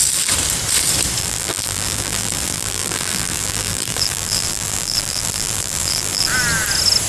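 A few sharp cracks and knocks from a wood cooking fire and its sticks being handled as the embers are poked, over steady outdoor ambience. An insect chirps in short repeated pulses through the second half, and a bird gives two brief calls near the end.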